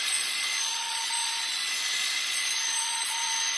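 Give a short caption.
CNC router spindle running as its bit mills a flat pocket into a wooden baseball bat: a steady high-pitched hiss with thin whining tones.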